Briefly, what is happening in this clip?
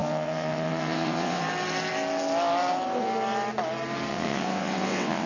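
Peugeot 9X8 hybrid hypercar's twin-turbo V6, with another race car's engine alongside, accelerating out of a corner.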